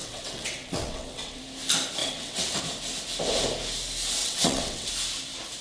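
Cardboard carton and its packing being handled by hand: rubbing and scraping of cardboard and packing material, with a few sharp knocks.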